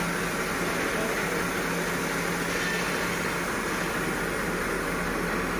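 Tractor-mounted spray machine running: a steady engine and pump hum under the hiss of a high-pressure water jet from the hand spray gun.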